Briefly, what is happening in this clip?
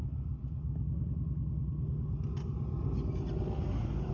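Motorcycle engines running at low speed.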